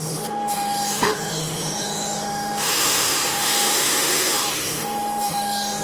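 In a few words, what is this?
electric drill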